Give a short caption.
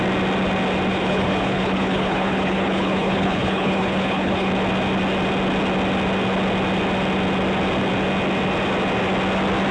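RC model aircraft's motor and propeller heard from a camera mounted on the wing.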